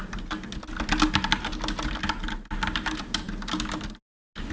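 Computer keyboard typing: a quick, irregular run of key clicks as a line of code is typed. The sound cuts out completely for a moment near the end.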